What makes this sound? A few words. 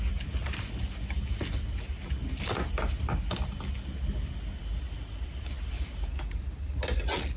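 wire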